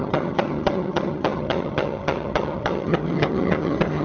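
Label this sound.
power hammer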